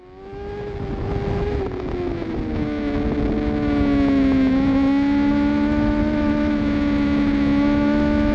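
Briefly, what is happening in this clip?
Racing motorcycle engine heard close up from an onboard camera at speed on a track, revs rising and falling through the lap.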